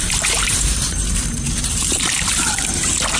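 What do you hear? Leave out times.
Water sloshing and splashing in irregular bursts, with trickling, as freshly caught piranhas are washed by hand.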